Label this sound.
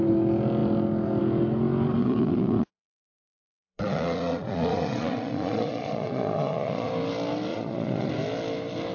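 truck engine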